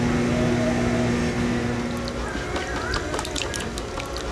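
Hands stirring and squeezing freshly set curd in a plastic tub of raw milk: wet squelching and sloshing of curds and whey. A steady low hum stops about halfway through, and after it come short sharp clicks and a few faint chirps.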